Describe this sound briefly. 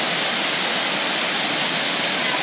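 A waterfall swollen with rain, pouring heavily: a steady, unbroken rush of falling water that holds an even level throughout.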